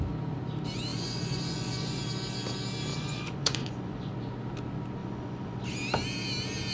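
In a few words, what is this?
electric screwdriver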